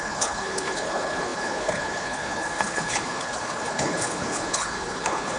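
Steady machine hum of a factory floor with a thin, high, steady whine, and scattered short clicks and knocks.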